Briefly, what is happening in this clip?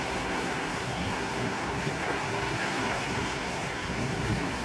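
Wind buffeting the microphone over the steady rush of choppy sea and breaking surf.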